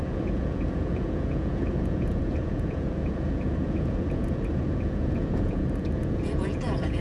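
Steady road and engine rumble heard inside a moving car, with a row of faint, regular high ticks about five a second.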